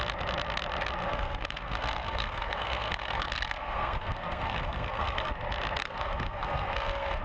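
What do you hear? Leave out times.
Steady wind and road noise from a camera mounted on a racing bicycle riding at speed in a group of cyclists: wind buffeting the microphone over the hum of the tyres on tarmac.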